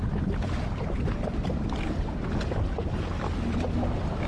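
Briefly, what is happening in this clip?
Jet ski engine running steadily at trolling pace, with small splashes of water against the hull and wind on the microphone.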